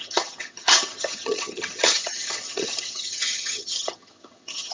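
Cardboard trading-card blaster box being handled and opened by hand: a few sharp clicks of cardboard and packaging, the loudest about one and two seconds in, with light rustling between.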